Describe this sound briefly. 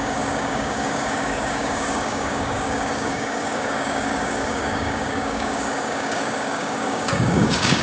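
Railway turntable turning with the C58 239 steam locomotive aboard: a steady mechanical hum and a high hiss, broken now and then by a single short clank.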